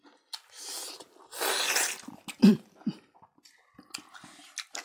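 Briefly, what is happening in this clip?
People eating by hand at close range: wet chewing and lip-smacking of roast pork.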